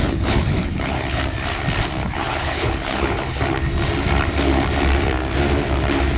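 SAB Goblin Kraken 700 electric RC helicopter flying freestyle aerobatics: a steady whoosh of the spinning rotor blades over the hum of the electric motor, swelling and easing a little as it manoeuvres.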